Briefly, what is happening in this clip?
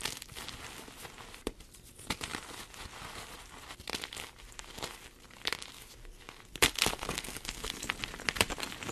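Bare hands crumbling and squeezing plain white gym chalk (magnesium carbonate) chunks and powder: a constant irregular soft crunching and crackling as the pieces break apart.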